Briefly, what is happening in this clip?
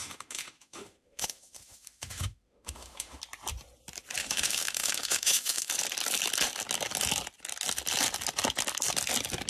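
Plastic wrappers of Panini Prizm basketball cello packs being torn open and crinkled, several packs in turn. The rustling comes in bursts with short pauses between them.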